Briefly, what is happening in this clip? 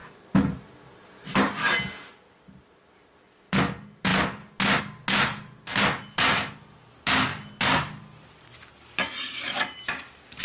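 Kitchen knife chopping cucumber on a wooden cutting board.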